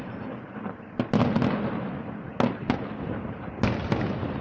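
Fireworks display: aerial shells bursting in about eight sharp bangs, several in quick pairs, over a continuous rumble from the rest of the barrage.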